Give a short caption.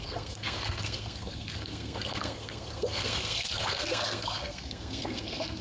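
Shallow paddy water sloshing, splashing and trickling in irregular bursts as a mesh ring-net fish trap is dragged through it and lifted, water running off the netting.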